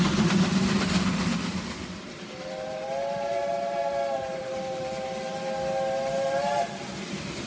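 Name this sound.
steam locomotive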